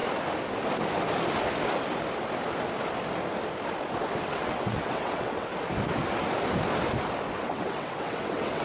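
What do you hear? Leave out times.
Steady rush of wind and choppy sea water.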